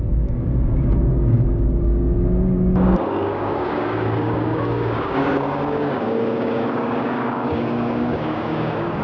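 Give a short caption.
In-car onboard sound of a VW Golf 7.5 GTI TCR's turbocharged four-cylinder engine driven hard, its revs climbing and dropping through gear changes over wind and tyre noise.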